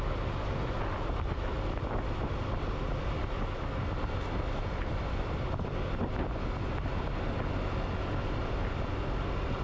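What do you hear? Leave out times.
Steady engine and road noise of a vehicle being ridden at a constant pace, with wind rushing over the microphone.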